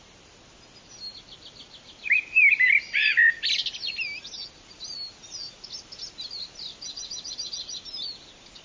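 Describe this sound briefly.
Songbird singing.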